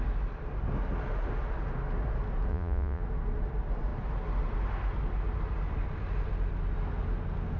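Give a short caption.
Car driving at town speed, heard from inside the cabin: a steady engine hum with tyre and road noise. The engine tone steps up and down in pitch a few times as the car changes speed.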